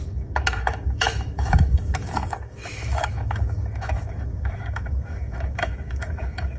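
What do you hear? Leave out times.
Small screwdriver turning a screw out of a plastic fire alarm sounder housing: irregular light clicks and ticks of the tip and handle, over a low steady hum.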